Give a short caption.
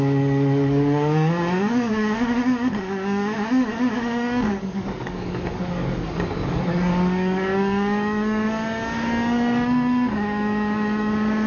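Audi RS5 DTM race car's V8 heard from inside the cockpit on a flat-out lap.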